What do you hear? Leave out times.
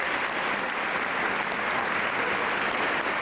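Concert audience applauding steadily, a dense, even clapping that neither builds nor dies away.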